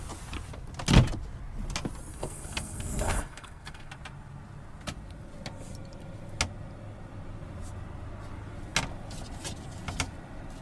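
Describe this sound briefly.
Chinese diesel air heater just switched on: its blower fan runs with a low steady hum while it is still blowing cold air at start-up. Irregular clicks and knocks from handling the heater's ducting.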